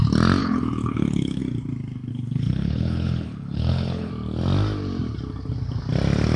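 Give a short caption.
Small dirt bike engine revving up and down over and over as it is ridden over rough wooded ground.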